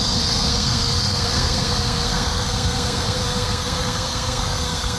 A post for World Honey Bee Day! Honey bees swarming a flowering shrub. Cicadas. Passing traffic.